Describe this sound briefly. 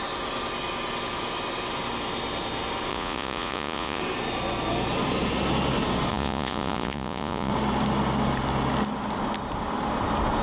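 Driving noise of a Lexus sedan picked up by a camera under the car beside the front lower control arm.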